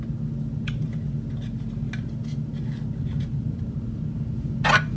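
Trading cards being handled, heard faintly as scattered light ticks and rustles over a low steady hum. A louder, brief rustle comes near the end.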